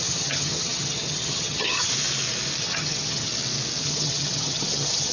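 Butter sizzling as it melts on a hot metal sizzling plate: a steady frying hiss, with a few light clicks, the loudest about two seconds in.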